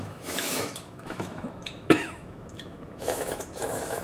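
Hurried eating with chopsticks: short, noisy slurps and sucking-in of food in breathy bursts, with a sharp click about two seconds in.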